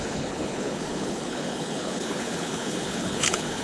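Steady rush of river water tumbling over a low stone weir, with a brief double click near the end.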